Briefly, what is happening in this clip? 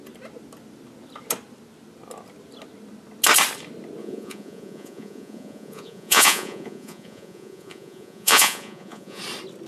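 Pneumatic brad nailer driving 1.5-inch brads into OSB. It fires six sharp shots.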